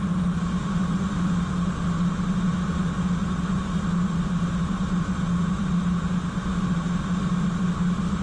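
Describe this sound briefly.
Steady flight-deck noise of an airliner in flight: a constant low hum under an even rush of engine and air noise, unchanging throughout.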